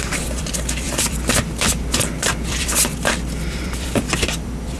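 A deck of tarot cards shuffled by hand: a run of quick, irregular card snaps and rustles that stops about four and a half seconds in.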